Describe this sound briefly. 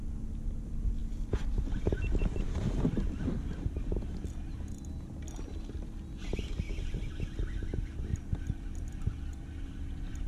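Kayak handling noise while a hooked fish is fought in: many clicks and knocks on the kayak over a low rumble of wind on the microphone and a steady low hum.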